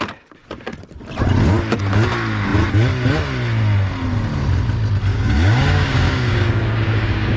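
Two-stroke twin engine of a 2003 Polaris RMK 700 snowmobile, after a few short knocks, picking up about a second in. It revs up and down several times as the sled works out of deep powder, then runs at a steadier high speed.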